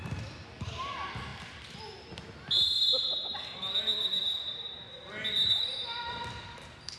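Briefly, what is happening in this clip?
Indistinct chatter of players and spectators echoing in a gym, with a basketball bouncing on the hardwood court.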